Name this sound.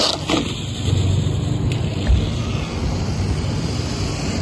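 RC truck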